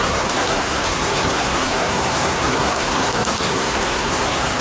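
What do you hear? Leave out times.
Gentle rain falling steadily: an even hiss with scattered faint ticks of single drops.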